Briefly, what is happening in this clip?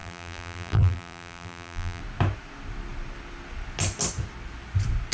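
Casino chips clicking against one another and onto the table felt as a hand counts and moves them: scattered sharp clicks, about ten in all.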